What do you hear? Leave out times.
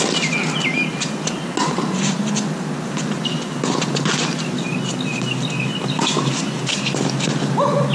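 Tennis balls struck by rackets during a rally on a hard court.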